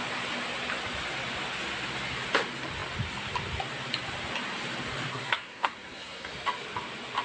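Blue plastic pipe fittings clicking and clacking as they are handled and pushed together, a handful of light sharp knocks over a steady background hiss with a low hum.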